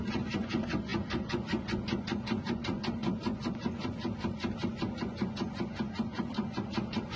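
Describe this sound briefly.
Electric cassava slicing machine with a 180-watt motor running.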